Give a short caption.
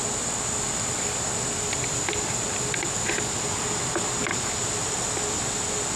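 A steady high-pitched insect drone in the background, with a few light clicks as metal test probes touch the battery connector pins.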